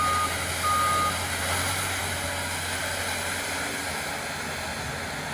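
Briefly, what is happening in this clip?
Heavy diesel earthmoving machinery running steadily: a large Hitachi hydraulic excavator working with a dump truck alongside.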